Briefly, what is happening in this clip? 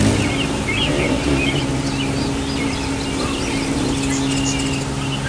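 Hummingbirds at a nectar feeder making rapid, short, high chips and squeaks, with a couple of longer buzzy chatters. A steady low hum runs underneath.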